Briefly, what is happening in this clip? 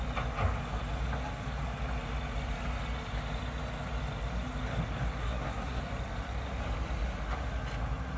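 Diesel engines of hydraulic excavators, a Caterpillar 320B L among them, running steadily while digging, with scattered sharp clanks of the bucket on rock.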